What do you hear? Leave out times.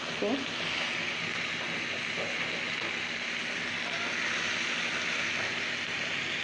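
Chicken pieces and sliced onions frying in a pan on the stove: a steady sizzle, with now and then a faint tick.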